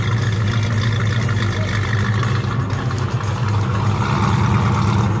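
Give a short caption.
A 1960s Pontiac's engine running with a steady low rumble as the car drives away at low speed.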